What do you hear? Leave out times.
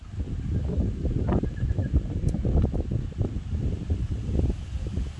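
Wind buffeting the microphone.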